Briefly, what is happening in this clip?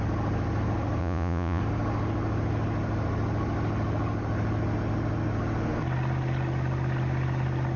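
Wooden Lyman cruiser's engine running steadily under way, a loud low drone heard from inside the cabin.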